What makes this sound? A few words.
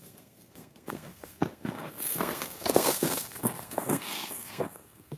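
gravel crunching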